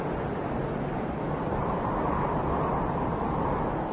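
Steady rushing noise with no distinct events in it.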